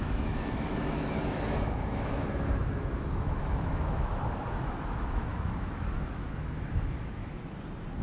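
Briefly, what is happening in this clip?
Road traffic going past on a bridge, vehicles swelling and fading one after another.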